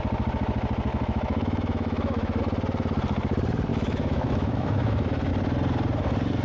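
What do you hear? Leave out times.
Husqvarna 701's single-cylinder four-stroke engine running under way on a dirt trail.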